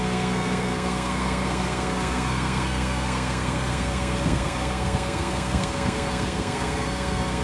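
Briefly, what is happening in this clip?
Small boat's outboard motor running steadily while under way, with water and wind noise.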